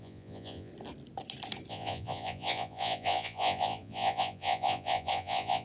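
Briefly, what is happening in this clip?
Small paper Sea-Monkeys packet being flicked and crinkled between the fingers to shake its fine powder into a glass of water.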